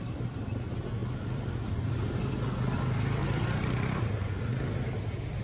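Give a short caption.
Quad bike engines running as the ATVs ride through a muddy water pit, with water splashing and spraying around the wheels; the engine note swells and eases as the quads pass.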